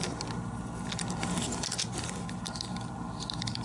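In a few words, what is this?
plastic wrap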